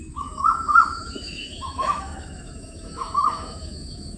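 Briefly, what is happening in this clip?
Wild birds calling.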